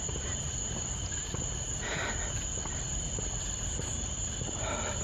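Steady chorus of night insects, a continuous high-pitched trilling. Two faint rustling footsteps, about two and five seconds in.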